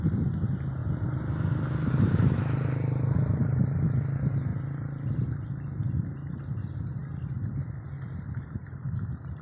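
A motor vehicle's engine passes, its sound swelling to a peak about two to three seconds in and then fading, over a low outdoor rumble. Faint bird chirps come through in the second half.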